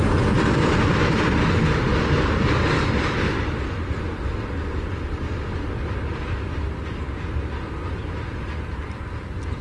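Double-stack intermodal freight train's last well cars rolling past on steel wheels and rails, the sound fading steadily as the train moves away.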